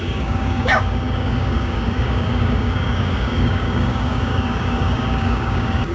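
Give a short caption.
Cordless impact driver running in a few short bursts as it backs out the sheet-metal screws on a rooftop-style gas pack's access panel, with light clicks and clanks of the metal panel being handled between runs.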